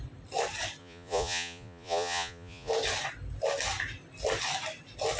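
Kitchen knife chopping a white vegetable on a plastic cutting board: a run of short knocks, roughly one every half to three-quarters of a second, somewhat uneven.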